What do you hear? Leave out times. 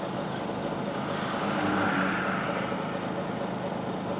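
Scania CN94UA OmniCity articulated city bus heard from inside while driving: steady diesel engine and road noise.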